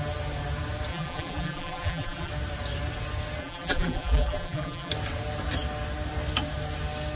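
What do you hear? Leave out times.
Steady high-pitched insect drone over a low steady hum. A few brief, sharp metallic clicks from metal brake-line fittings being handled and threaded into a master cylinder.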